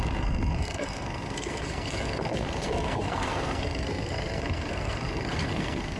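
A motor running steadily, a low rumble with a faint, even whine above it, and a few faint knocks.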